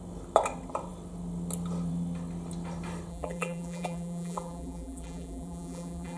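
Rinse aid glugging out of an upside-down squeezed plastic bottle into a dishwasher's rinse-aid dispenser: a few irregular clicks and glugs, the loudest about half a second in, over a steady low hum.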